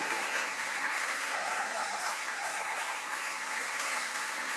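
Audience applauding: a dense run of hand claps with crowd voices mixed in.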